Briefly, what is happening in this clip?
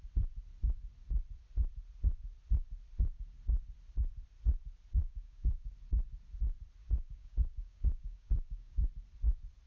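A human heart beating after exercise, still recovering from the effort: a steady, regular rhythm of paired low lub-dub thumps.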